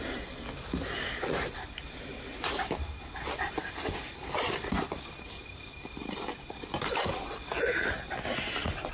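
A small dog playing tug with a rope toy: scattered soft knocks, scuffs and rustles from the toy and the dog's paws, with the loudest knock about five seconds in.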